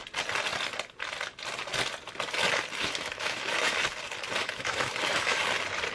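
Clear plastic packaging crinkling as hands pull it open and handle it, a dense run of crackles with a few louder ones.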